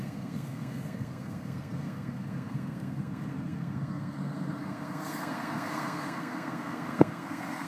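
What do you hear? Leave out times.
Steady low drone of a car's engine and road noise heard inside the cabin while driving slowly.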